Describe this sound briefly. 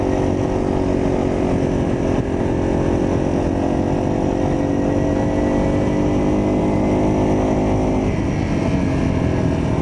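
Yamaha TW200 motorcycle's single-cylinder four-stroke engine running under way.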